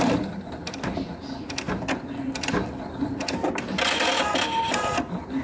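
Embroidery machine stitching rapidly and evenly, stopping about half a second in. Then come scattered mechanical clicks and brief motor whirs from the machine as it moves between stitching steps.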